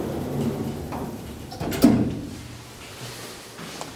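Elevator door opening with a low rumble, then a sharp clunk about two seconds in, the loudest sound, which fades away.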